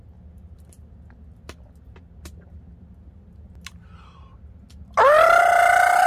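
A man gulping beer, with a few faint clicks, then a loud, high-pitched "kyaa!" cry after the drink. The cry is held for about a second and drops in pitch as it ends.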